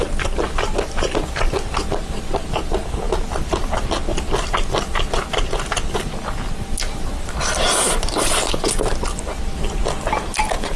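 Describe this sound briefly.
Close-miked chewing of sauce yakisoba, stir-fried noodles with vegetables and beef: wet, crunchy mouth sounds made of many small clicks.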